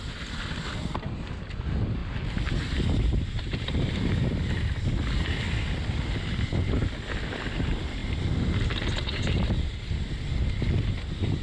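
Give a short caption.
Heavy wind buffeting the microphone over a steady low rumble of tyres rolling fast on a dirt trail, as on a mountain-bike descent.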